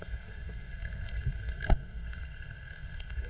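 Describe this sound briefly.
Underwater noise: scattered clicks and knocks over a faint low rumble.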